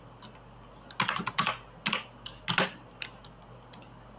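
Typing on a computer keyboard: sharp keystroke clicks in short irregular bursts with pauses between, the later strokes fainter and more spaced.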